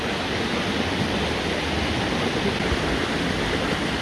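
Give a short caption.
Steady rushing outdoor background noise with no distinct events, the kind made by wind on the microphone or running water.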